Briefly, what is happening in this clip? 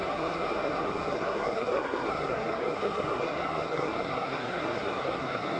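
A model freight train running with faint rhythmic clicking.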